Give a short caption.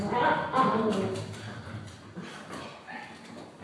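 Light knocks and taps of a small pumpkin being pushed about on a hardwood floor by an Italian Greyhound, with scattered clicks throughout.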